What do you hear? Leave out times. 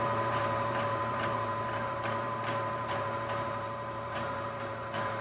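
Sewing machine motor running at steady speed while winding the bobbin, a steady whine with a light regular ticking.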